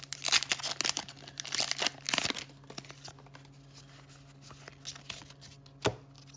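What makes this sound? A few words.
foil wrapper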